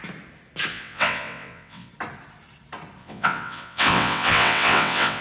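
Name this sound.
cordless power tool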